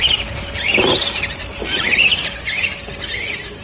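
Electric motor and drivetrain of a 4x4 Granite RC monster truck whining, rising and falling in pitch over and over as the throttle is worked. There is a thump about a second in.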